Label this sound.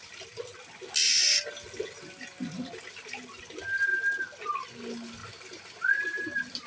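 magpie-robin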